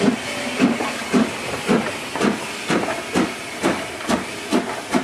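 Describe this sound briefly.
Steam locomotive at the head of the train working hard: a burst of steam hiss.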